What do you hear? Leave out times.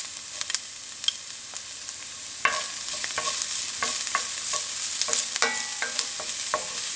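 Diced chicken breast sizzling in oil in a frying pan as it is turned with metal tongs.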